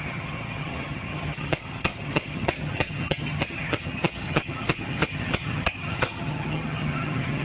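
Metal tapping at the front wheel axle of a motorcycle: sharp, evenly spaced metallic clinks at about three a second, starting about one and a half seconds in and stopping near the end, over a steady background hum.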